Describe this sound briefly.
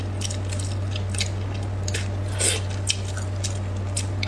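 Eating sounds: chewing and wet, squishy mouth noises, with metal chopsticks clicking now and then against the plate and a plastic bowl. A steady low hum runs underneath.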